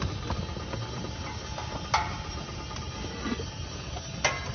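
A few sharp clicks and knocks over a low steady hum; the loudest click comes just before the end.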